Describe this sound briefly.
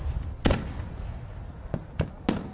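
Aerial firework shells bursting during a large display: a string of sharp, echoing booms at irregular intervals, some in quick pairs.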